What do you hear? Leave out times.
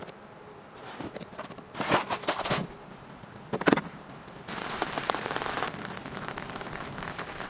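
Clicks, rustles and clinks of camp gear being handled.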